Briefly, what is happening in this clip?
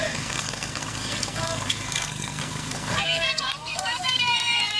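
Portable fire-pump engine running, cut through by a single loud sharp crack.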